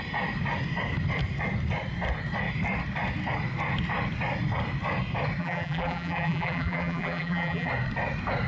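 LGB garden-railway train running along its track, heard from on board. A steady, even ticking about four times a second sits over a low rumble and a steady high whine.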